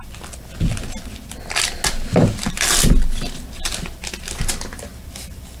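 Glossy trading cards being slid and shuffled by gloved hands, making a few short, crisp rustles, the loudest about three seconds in.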